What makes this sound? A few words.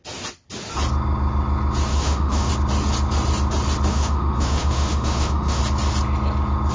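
airbrush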